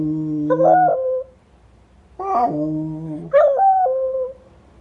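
Corgi howling twice while lying down. Each howl starts as a long, low held note and breaks upward into a higher note that wavers and falls away.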